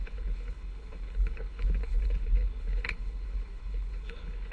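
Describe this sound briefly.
Handling noise on a small action camera being moved about: a steady low rumble with scattered knocks and clicks.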